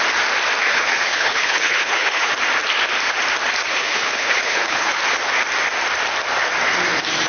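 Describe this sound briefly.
A small crowd of guests in a church applauding with steady hand clapping.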